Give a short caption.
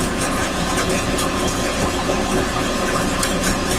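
Steady low hum and hiss of room tone, with faint scattered ticks and light scratches from a fine paintbrush being worked on a picture frame.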